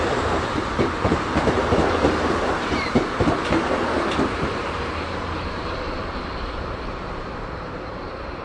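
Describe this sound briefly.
A JR DE10 diesel-hydraulic locomotive hauls a 103 series electric train past.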